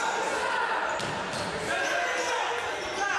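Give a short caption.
Futsal ball being kicked and bouncing on the floor of a large sports hall, with players' voices calling throughout.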